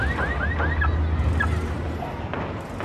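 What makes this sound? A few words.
telephone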